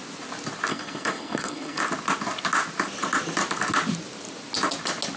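British Shorthair kittens' paws and claws clicking and scrabbling on a wooden floor as they pounce at a wand toy, with a quick flurry of sharp taps about four and a half seconds in.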